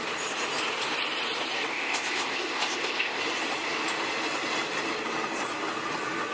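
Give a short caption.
Passenger coaches of a State Railway of Thailand train rolling past close by, wheels running over the rails in a steady loud rumble.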